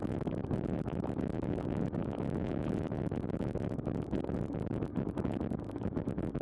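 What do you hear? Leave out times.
Steady running noise of a slow-moving motor vehicle, its engine droning evenly at low road speed.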